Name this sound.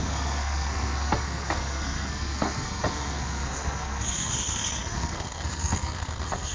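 diesel train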